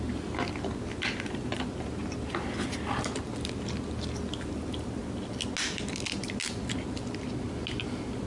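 Crab leg shells cracking and snapping as they are broken open by hand, heard as scattered sharp clicks, several in quick succession about five and a half seconds in, with chewing close by.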